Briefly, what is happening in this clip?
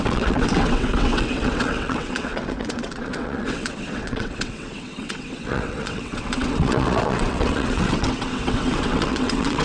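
Mountain bike riding down a rough downhill trail: tyres rolling over rocks and the bike rattling, with many sharp knocks and clatters as it hits bumps.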